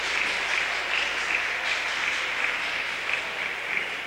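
Audience applauding, a steady patter of many hands clapping that fades away near the end.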